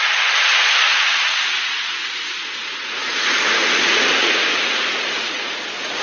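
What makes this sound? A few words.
sea waves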